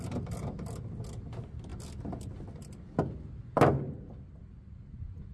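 Ratchet wrench clicking in quick strokes while turning the axle bolt of a zero-turn mower's front caster wheel. About three seconds in come two knocks as the metal ratchet is laid down on the wooden trailer deck, the second louder and ringing briefly.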